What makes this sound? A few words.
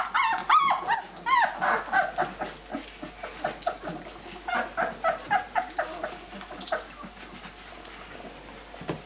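puppy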